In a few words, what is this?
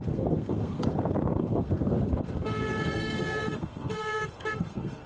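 vehicle horn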